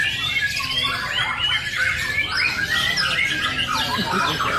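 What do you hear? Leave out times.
Many caged white-rumped shamas (murai batu) singing at once in competition: a dense, unbroken tangle of fast whistles, chirps and trills.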